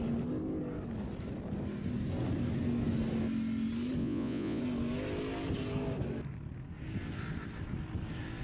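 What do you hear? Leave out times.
First-generation Ford SVT Raptor's V8 engine revving hard on sand, its pitch rising and falling again and again as the throttle is worked, over a constant rushing noise.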